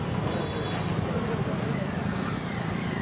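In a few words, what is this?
traffic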